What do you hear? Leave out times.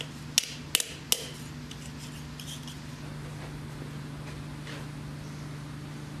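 A hammer striking small pieces of thin sheet steel on an anvil.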